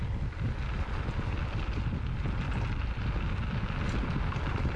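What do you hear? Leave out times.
Wind buffeting the microphone over the rumble of a mountain bike's tyres and frame on a fast trail descent.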